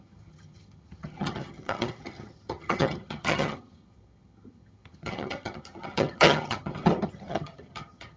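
Plastic wrap crinkling and rustling as it is handled, in two bursts of two to three seconds each, about one and a half seconds in and about five and a half seconds in.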